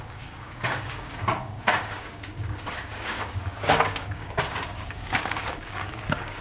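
Footsteps of a person walking on a sandy, stony trail, a short crunch about once or twice a second at an uneven pace, the strongest step about three and a half seconds in.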